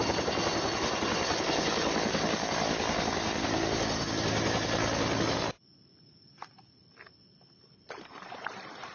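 A turbine helicopter with a two-bladed main rotor hovering close by. The rotor beats steadily under a high, steady turbine whine, and the sound cuts off suddenly about five and a half seconds in. After that come only a few faint clicks.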